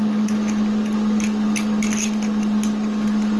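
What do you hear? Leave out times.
A small motorised tool with a solid diamond bit runs steadily, grinding the glass wire channel of a crystal chandelier arm back round, with a scratchy grinding sound and scattered clicks.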